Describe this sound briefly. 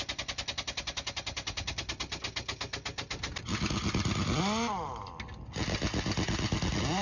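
Large pneumatic impact wrench hammering on truck wheel nuts.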